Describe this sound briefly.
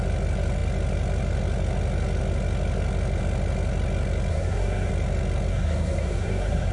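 LLY Duramax 6.6-litre V8 turbodiesel in a 2004 GMC Sierra 2500HD cold-starting through a 4-inch MBRP straight-pipe exhaust.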